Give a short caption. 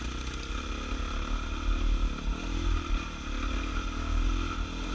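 Dirt bike engine running and pulling along a rough wooded trail, heard from on board, rising and easing with the throttle over a deep steady rumble.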